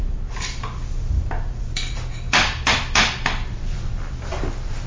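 Sharp metallic clicks and clanks from the front prop stand of a 1951 Vincent Rapide and its newly fitted spring as it is worked, several in quick succession about two to three and a half seconds in.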